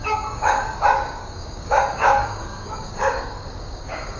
Taitung Forest Park, Taiwan - The park at night
The park at night, Birds singing, Dogs barking, The distant sound of traffic and Sound of the waves, Zoom H6 M/S